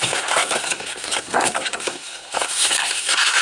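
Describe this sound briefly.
Sheets of cardstock rustling and sliding as they are handled and lined up on a paper trimmer.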